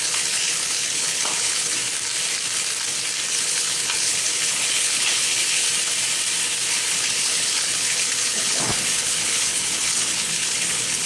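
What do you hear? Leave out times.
Two New York strip steaks sizzling steadily as they sear in a hot cast-iron skillet.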